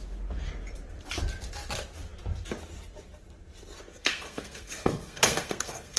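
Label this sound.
packaging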